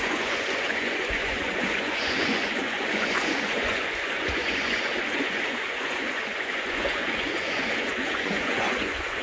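Steady, quiet rush of a flowing stream.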